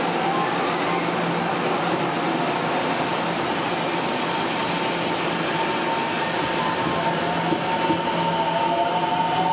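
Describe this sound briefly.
EMU700 electric multiple unit pulling out and accelerating: traction motor whine gliding in pitch over steady wheel and rail noise.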